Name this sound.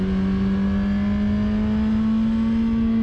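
motorcycle engine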